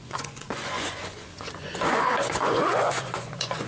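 YKK zipper on a nylon Maxpedition pouch being unzipped: a rasping run of the zipper starts about two seconds in, with a second short pull near the end.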